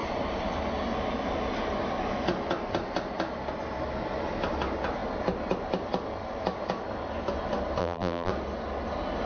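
Irregular light clicks and taps from hands and a wooden stick working on a truck radiator's core and plastic top tank, over a steady rumbling background noise.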